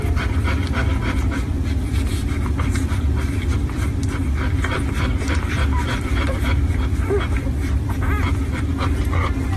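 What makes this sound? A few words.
dog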